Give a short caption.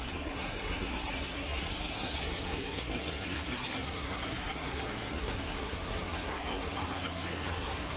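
Airbus A380-800's four Rolls-Royce Trent 900 turbofans running steadily as the jet taxis and turns on the runway.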